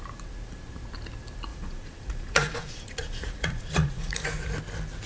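Small eating sounds: quiet mouth noises of eating soft gelatin from a spoon, with a few sharp clicks of the spoon against the plastic snack cup about two and a half to four seconds in.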